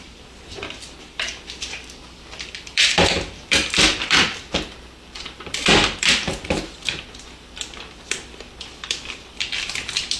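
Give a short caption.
Irregular clicks, taps and scrapes of a utensil against a plastic ricotta tub and a frying pan as ricotta is spooned into pepper sauce.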